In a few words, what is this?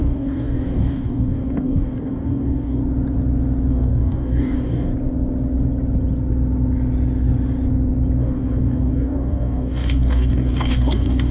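boat motor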